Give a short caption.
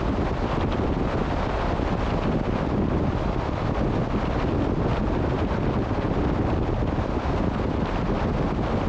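Steady wind rumbling on the microphone aboard a boat under way, over the rush of the sea churned up alongside.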